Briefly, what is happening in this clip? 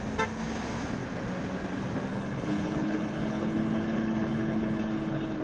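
Car driving on a city street: steady engine and road noise.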